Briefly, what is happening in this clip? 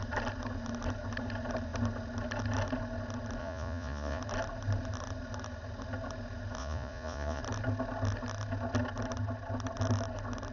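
Four-wheel-drive vehicle's engine running steadily while driving over a rough gravel track, with frequent rattles and knocks from the rough ground throughout.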